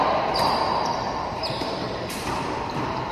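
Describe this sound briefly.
Racquetball struck hard with a racquet, the crack echoing around the enclosed court and dying away slowly.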